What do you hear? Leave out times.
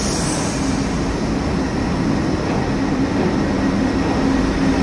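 New York City Subway 42nd Street Shuttle train pulling into the station.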